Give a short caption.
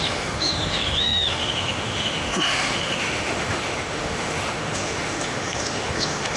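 Small birds chirping and whistling again and again, with one curving trill, over a steady outdoor hiss.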